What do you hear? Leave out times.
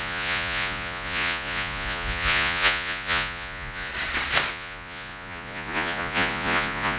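Thin plastic bags crinkling and rustling as they are shaken open and handled, with many small sharp crackles.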